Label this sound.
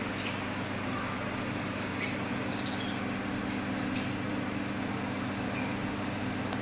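lovebird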